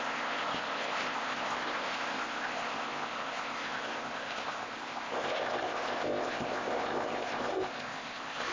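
Shallow stream water rushing over rocks, a steady watery hiss that gets louder about halfway through and again near the end.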